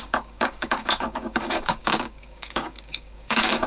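Metal scissors being handled and snipping thread: a quick, irregular series of sharp metallic clicks, with a louder cluster about three and a half seconds in.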